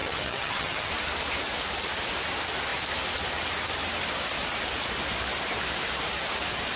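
Steady rain falling and splashing on a wet surface: an even hiss made of many small drop impacts.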